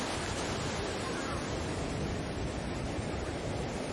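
Sea waves washing in a steady, even rush, with wind.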